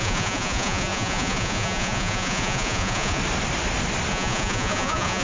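A waterfall in heavy monsoon flow, pouring and crashing in a loud, steady rush of water.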